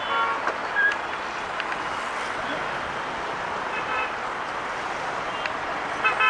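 Steady traffic noise from heavy expressway traffic of trucks, buses and cars, with several short vehicle horn toots, the loudest a burst of honks about six seconds in.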